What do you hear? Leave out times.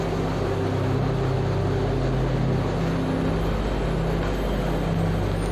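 Steady low hum, unchanging throughout.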